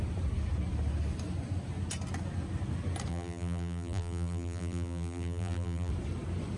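Busy street ambience: a steady low rumble with faint background voices and a few sharp clicks.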